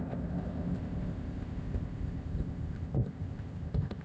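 Car cabin noise while driving: a steady low rumble of road and engine, with one sharp knock about three seconds in.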